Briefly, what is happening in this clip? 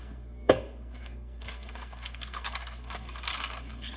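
Plastic spice shaker of ground pepper being shaken over raw chicken in a plastic bowl.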